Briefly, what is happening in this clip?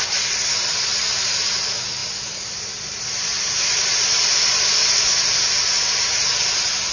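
Compressed air hissing out of a CNC mist coolant spray nozzle fed from an air compressor, swelling and dipping as the regulator and the sprayer's valves are adjusted.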